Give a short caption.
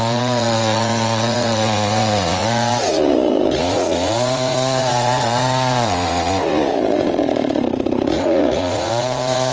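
Two-stroke Stihl chainsaw cutting through a coconut palm trunk at high throttle. Its pitch dips and climbs back several times as the throttle is eased and reopened.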